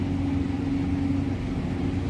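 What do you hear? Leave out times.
Steady mechanical hum of electric fans running in a noodle drying chamber.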